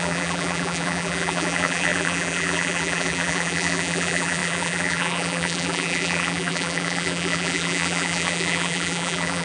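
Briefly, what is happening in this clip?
Bandsaw running steadily, its blade cutting lengthwise through a 1¼-inch round bar that the owner believes is brass, with the motor's hum under the cutting noise.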